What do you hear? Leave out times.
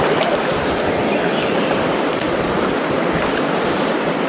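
Steady rushing of a flowing river's current.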